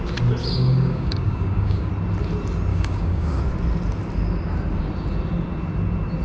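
Steady low rumble of distant urban traffic, with a few faint ticks.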